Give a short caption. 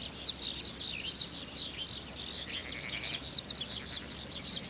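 A dense, unbroken chorus of short, high chirping calls, with lower calls coming and going, from the birds and frogs of a flooded rice paddy.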